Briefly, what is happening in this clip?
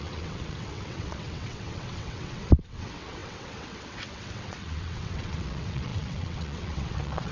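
Steady rain falling on leaves and wet ground, a continuous hiss with scattered drop ticks over a low rumble.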